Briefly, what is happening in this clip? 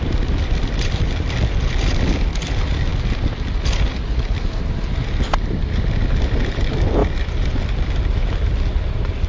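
Wind buffeting the microphone of a camera on a moving bicycle: a loud, steady low rumble, with occasional sharp knocks.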